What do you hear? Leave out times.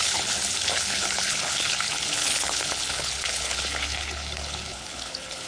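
Onions, green chilies and curry leaves frying in hot oil in a clay pot, a steady sizzle, stirred and scraped with a wooden spoon.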